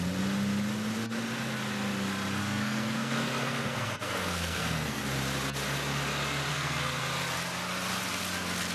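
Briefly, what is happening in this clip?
Suzuki Samurai 4x4 revving hard as it drives through deep mud, its engine note rising and falling, with tyres churning and mud spraying.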